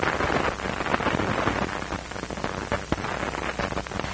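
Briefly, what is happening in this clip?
Surface noise of a worn 1930s film soundtrack.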